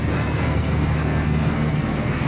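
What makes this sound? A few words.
boat engine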